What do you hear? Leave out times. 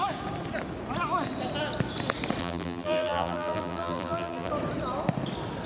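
Players calling and shouting to each other across a hard court during a football game, with sharp knocks of the ball being kicked.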